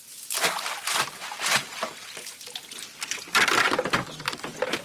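Water splashing and streaming off a wire-mesh fish trap as it is hauled from the river into a small boat, with knocks and rattles of the trap against the hull. The loudest splashing and clattering comes about three and a half seconds in.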